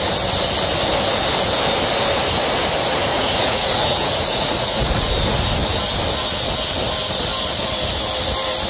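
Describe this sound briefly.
Angle grinder with a flap disc sanding a weathered wooden board, running steadily with a high whine.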